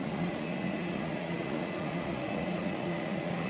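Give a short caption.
Taiwan Railway E400-class electric locomotive E403 running as it pulls a train slowly along an underground platform.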